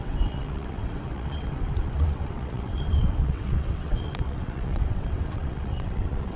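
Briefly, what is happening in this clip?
Outdoor street ambience: a steady low rumble that swells and dips, with faint short high chirps now and then.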